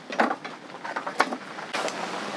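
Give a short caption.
Rain pattering steadily on the tent, with a string of sharp clicks and knocks as a folding camping table with steel rails and wooden end bars is set up.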